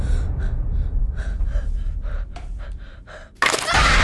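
A person gasping in quick, short breaths, about ten in a row, over a steady low rumble. The rumble fades, then a sudden loud hit comes shortly before the end.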